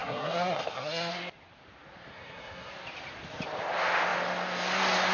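Rally car engines on a snow stage. A Peugeot 206 WRC's engine revs up and down as it drives away, then cuts off abruptly about a second in. A Ford Focus WRC then approaches at speed, its steady engine note growing loud under a rushing noise from tyres and thrown snow.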